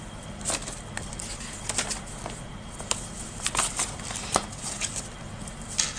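Scattered light clicks and rustles of small things being handled close to the microphone, about a dozen at irregular intervals over a faint steady room background.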